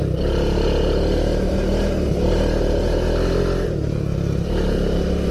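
Honda ATC200S three-wheeler's single-cylinder four-stroke engine running under throttle while being ridden, heard close up from a handlebar-mounted camera. The engine note shifts a little with throttle and eases slightly about three and a half seconds in.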